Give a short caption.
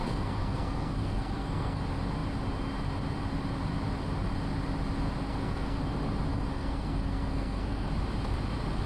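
Running sound inside a JR East 701 series electric multiple unit car under way.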